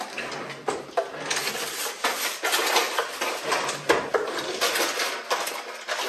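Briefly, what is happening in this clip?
Wooden chest of drawers being rummaged: drawers sliding open and shut with repeated knocks, and loose things inside clattering and rustling.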